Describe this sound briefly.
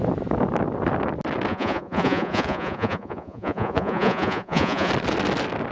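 Wind buffeting the microphone in strong, uneven gusts over a burning wildfire, with dense crackling throughout.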